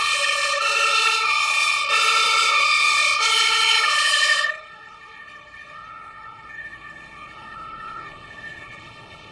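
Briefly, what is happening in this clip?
German two-tone fire-service horns (Martinshorn) on passing fire vehicles, each switching back and forth between two notes. One horn sounds first.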